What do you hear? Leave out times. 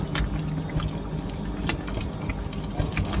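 Chicken simmering in a pan of marinade, the liquid bubbling with many small pops, while a ladle scoops the juice and pours it back over the meat. A steady low hum runs underneath.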